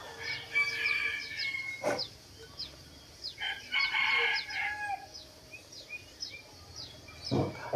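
A rooster crowing twice, the first crow about half a second in and the second about three and a half seconds in, over the steady chirping of small birds. Two sharp clicks come just after the start and about two seconds in.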